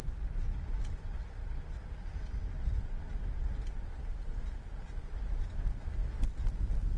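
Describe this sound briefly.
Wind buffeting the microphone of a camera riding on a moving bicycle: a loud, steady low rumble that rises and falls a little with the gusts, with a few faint clicks.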